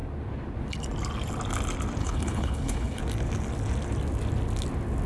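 A drink being poured into a cup, a trickle with small splashes and drips starting about a second in, over a low rumble that slowly grows louder.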